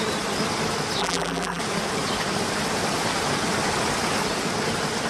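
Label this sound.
waterfall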